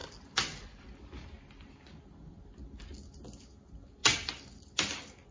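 A cat wand toy and its feather lure clicking and rattling against a plastic-covered glass tabletop as the cat bats at it. There are four short taps: one at the start, one about half a second in, and a louder pair near the end.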